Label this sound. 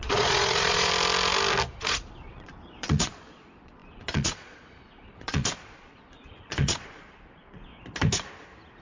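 cordless drill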